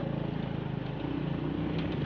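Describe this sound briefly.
Motorbike engine running as the bike sets off.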